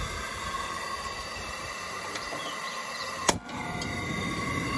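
Camp Chef Mountaineer propane camp stove burner running with a steady hiss as its control knob is turned. A single sharp click comes about three and a half seconds in.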